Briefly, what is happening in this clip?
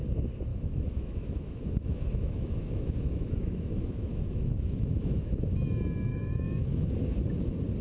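Airflow buffeting the camera microphone in paraglider flight.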